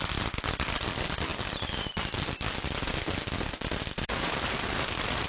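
A long string of firecrackers going off in a dense, continuous crackle of rapid bangs, cutting off suddenly near the end.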